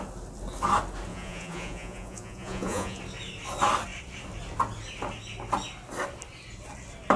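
A spatula stirring and scraping flour as it roasts in ghee in a nonstick pan: soft, irregular scrapes about a second apart.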